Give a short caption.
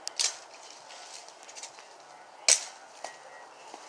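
Sharp chopping strikes of a hand tool into brush and branches.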